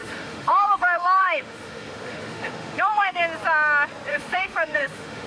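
A person's voice amplified through a handheld megaphone, in short phrases that rise and fall, with no words the recogniser could pick out.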